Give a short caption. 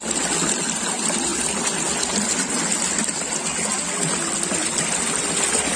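Shallow water running and trickling over rock ledges of a rocky waterfall stream at its low, hot-season flow, a steady wash of noise.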